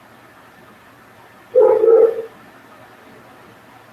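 A single short voice-like call about halfway through, under a second long and pitched, rising and falling in two swells, over quiet room tone.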